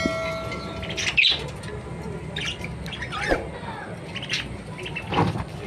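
Caged budgerigars chirping and squawking in scattered short calls from a clay-pot nest box, the loudest a sharp squawk about one and a half seconds in. A short click comes just before the end.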